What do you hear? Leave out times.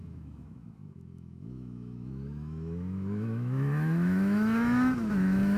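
Motorcycle engine under way.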